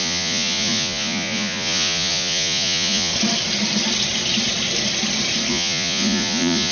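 Bathroom sink tap running steadily into the basin as a face is rinsed off.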